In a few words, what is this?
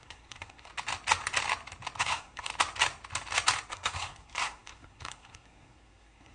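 puzzle cube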